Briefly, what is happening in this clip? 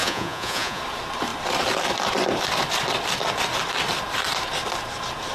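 A knife cutting through a section of pipe insulation along a miter line: a run of irregular crackling, crunching strokes in two spells.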